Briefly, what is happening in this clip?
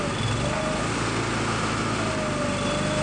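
The small gasoline engine of a 2007 Boxer 320 ride-on compact track loader running steadily.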